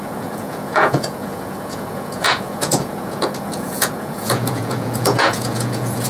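Knife blade prying and scraping at the edge of a Samsung tablet battery pack: a handful of sharp scraping clicks at irregular intervals, the loudest about a second in and near the end.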